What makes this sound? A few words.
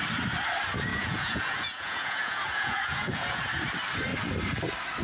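wind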